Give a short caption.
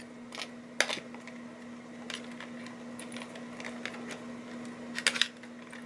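Scattered clicks and light clattering as hands unwind wire leads with metal alligator clips from a small metal tin, over a steady low hum.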